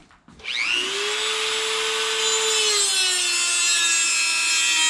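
Corded Dremel rotary tool spinning up a little under a second in and running with a steady high whine while grinding down the steel tip of a flat-head screwdriver. Its pitch drops slightly about three seconds in.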